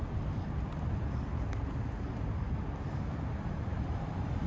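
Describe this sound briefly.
City street ambience: a steady low rumble of traffic noise, with a few faint clicks scattered through it.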